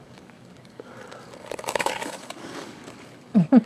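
A short burst of crinkling and rustling about two seconds in, then a brief voice near the end.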